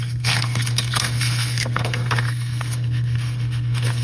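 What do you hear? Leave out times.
Sheets of craft paper rustling and sliding against each other in irregular short strokes as they are picked up and handled, over a steady low hum.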